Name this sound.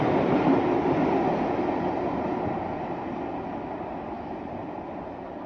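steam locomotive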